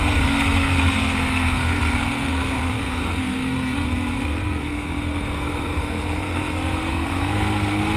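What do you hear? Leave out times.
Dual-sport motorcycle engine running while riding a dirt trail.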